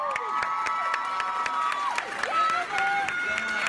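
A large auditorium audience cheering: long whoops and shouts from many voices over scattered clapping.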